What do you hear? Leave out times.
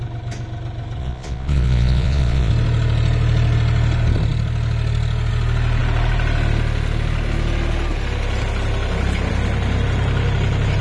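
John Deere 5050D's three-cylinder diesel engine running under load as the tractor pulls a trailer heaped with soil. The engine note is steady and deep, and its loudness steps up and down abruptly a few times.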